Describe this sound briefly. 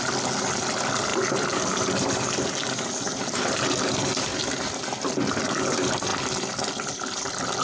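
Kitchen liquid sound, a steady watery noise, with a few sharp clinks of metal cookware.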